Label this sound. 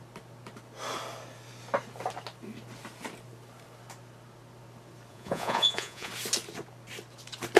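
handling noise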